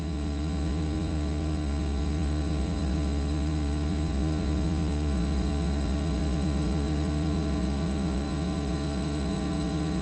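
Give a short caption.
A loud, steady buzzing drone made of several fixed tones, unchanging throughout.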